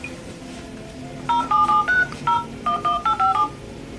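Mobile phone keypad tones: about ten quick touch-tone beeps, each two notes sounded together, as a phone number is dialled, starting about one and a half seconds in.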